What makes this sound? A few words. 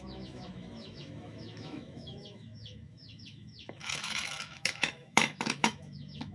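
air rifle parts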